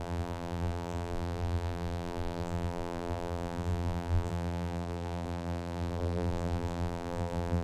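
Steady low rumble of wind on the microphone, with faint, short high chirps of a small bird scattered through, about eight in all.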